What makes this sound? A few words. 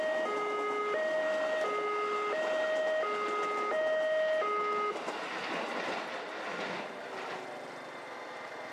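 crossing alarm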